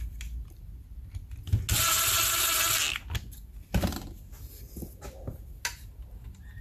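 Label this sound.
power screwdriver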